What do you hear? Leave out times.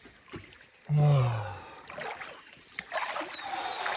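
A man's short, heavy breaths and gasps from the shock of ice-cold water, with two short groans that fall in pitch, and some splashing and trickling of water as he lowers himself in and swims.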